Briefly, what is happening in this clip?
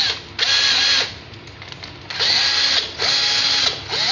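Ryobi BD123 12V cordless drill-driver run in many short trigger pulls.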